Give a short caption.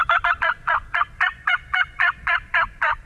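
Hen-turkey yelping.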